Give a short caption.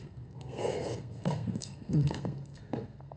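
Close-up chewing and mouth sounds of a person eating meatballs, with scattered sharp clicks of a metal spoon and fork against a plastic container.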